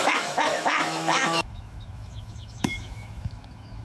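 A small child's short, repeated high-pitched vocal sounds. Then a quiet outdoor background and a single sharp crack nearly three seconds in, as a bat strikes a ball off a batting tee.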